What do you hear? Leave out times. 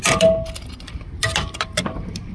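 Tongs clinking and knocking against a metal saucepan of barbecue sauce as chicken pieces are dipped.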